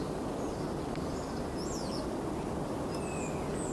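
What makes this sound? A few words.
bird calls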